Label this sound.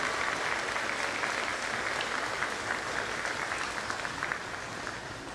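applause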